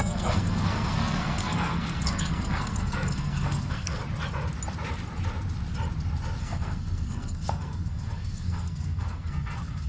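Dogs at play on grass, one panting with quick rhythmic breaths, over a low steady rumble.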